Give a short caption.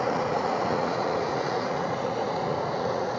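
Handheld butane blowtorch flame running with a steady rushing hiss as it plays on a block of dry ice.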